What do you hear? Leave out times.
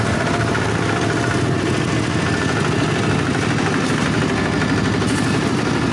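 Heavy diesel engines of gravel dump trucks running with a steady low hum.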